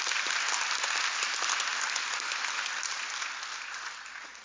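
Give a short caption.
Audience applauding.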